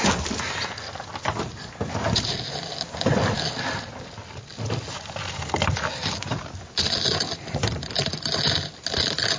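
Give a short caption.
Footsteps crunching and sliding on loose rock and gravel, with small stones clicking and shifting underfoot in an irregular pattern.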